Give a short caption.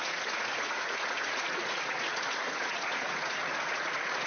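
A roomful of people applauding, many hands clapping in a loud, sustained ovation.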